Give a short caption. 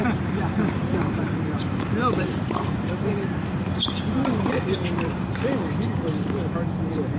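Indistinct, distant voices on a tennis court, with a few sharp knocks of tennis balls on the hard court.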